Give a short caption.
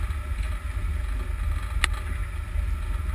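Heavy low rumble of wind buffeting and road noise at a camera mounted under a UAZ Patriot by the front wheel while it drives on a dusty road, with a few sharp ticks scattered through.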